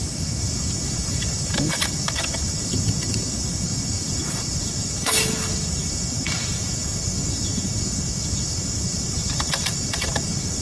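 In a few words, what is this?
air rifle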